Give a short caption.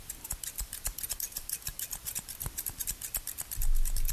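Steel barber scissors snipping very fast right at the microphone: a continuous run of crisp metallic snips.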